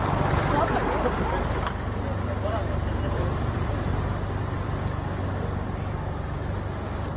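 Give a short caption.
Cabin noise of a moving car: engine and tyre rumble on the road.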